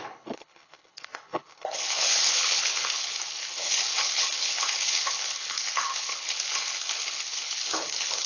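Sliced onions hitting hot oil in a frying pan and sizzling. The sizzle starts suddenly about one and a half seconds in, after a few faint knocks, then carries on loud and steady with scattered small pops.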